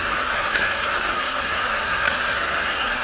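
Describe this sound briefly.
Stenner fixed-speed peristaltic pump's motor running steadily with a whir, turning the roller head to draw a new feed tube into place, with a few faint ticks from the rollers and tube.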